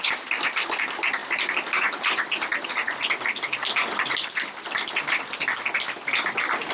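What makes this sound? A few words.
applause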